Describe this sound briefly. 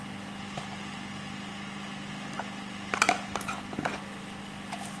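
A small kitchen knife peeling the skin off an unripe green mango, heard as a few faint, sharp clicks and scrapes and a couple of dull knocks, over a steady low hum.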